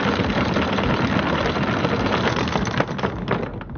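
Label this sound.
anchor chain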